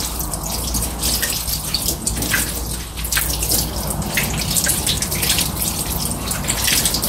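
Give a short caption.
Water from a tap splashing and dripping.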